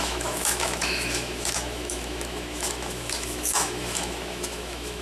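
Fingernails picking and scratching at the flap of a small cardboard retail box, making scattered light clicks and ticks, the sharpest about a half, one and a half and three and a half seconds in.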